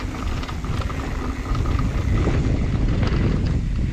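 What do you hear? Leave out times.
Mountain bike ridden down a dry dirt trail: wind buffeting the body-mounted camera's microphone, with the tyres rolling over dirt and the bike clattering and clicking over bumps.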